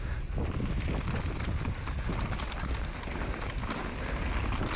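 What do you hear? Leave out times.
Wind buffeting a helmet-mounted action camera's microphone as a downhill mountain bike rolls fast down a dirt trail, with the tyres on dirt and the bike rattling in dense quick clicks.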